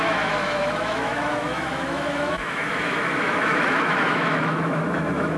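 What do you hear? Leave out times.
Car engine noise from an early sound film: a car driven fast, its engine rising and falling in pitch, the sound changing abruptly several times with the cuts between shots.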